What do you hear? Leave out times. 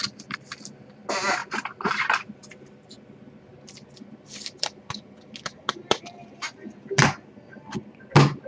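Trading cards being handled.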